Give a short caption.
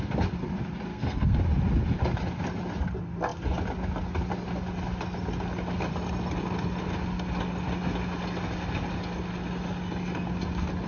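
Rear-loader garbage truck running a packer cycle.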